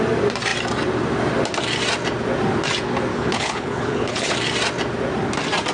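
Metal spoon scraping and clinking against an aluminium sheet pan as roasted peppers are scooped off it into a blender jar, with scattered sharp clinks over a steady kitchen background noise.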